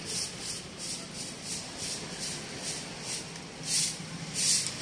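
Bristle broom brushing across a concrete floor in quick strokes, about three a second, with two stronger strokes near the end. A steady low hum, likely the car's engine idling, runs underneath.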